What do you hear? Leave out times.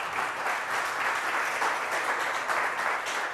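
Audience applauding, with many hands clapping at once.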